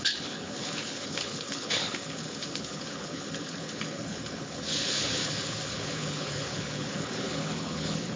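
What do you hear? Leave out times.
Egg and greens sizzling in a hot steel wok, stirred and tossed with a long metal ladle that knocks and scrapes against the pan again and again.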